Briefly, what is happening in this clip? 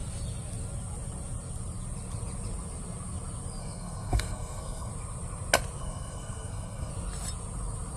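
Snake gourd being sliced on a bonti blade, heard as a few sharp clicks and knocks as the blade cuts and pieces drop into an aluminium bowl. Under it, birds chirp now and then and a steady high insect drone runs on.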